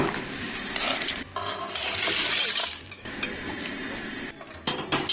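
Clams in their shells and their broth being tipped from a small metal pot into a pot of spaghetti. The shells and metal pots clink, and there is a short pour of liquid.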